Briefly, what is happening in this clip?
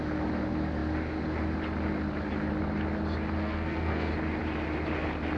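Quad (ATV) engine heard from onboard on a dirt track.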